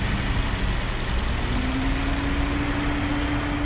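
Toyota VVT-i petrol engine idling under an open hood, a steady running noise with a faint whine that rises slightly in pitch from about halfway in.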